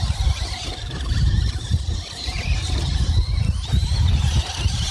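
Electric motors of two RC trucks, a Traxxas Stampede and an Axial SCX10 Deadbolt, whining at speed on loose dirt, with the whine rising about three and a half seconds in, over a heavy low rumble of wind on the microphone.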